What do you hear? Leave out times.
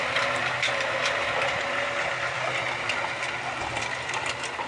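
Tractor engine running while the rear of a trailed manure spreader flings out cattle manure, a dense rattling clatter full of sharp cracks. It fades slowly as the rig pulls away.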